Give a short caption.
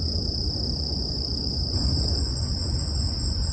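Insects trilling.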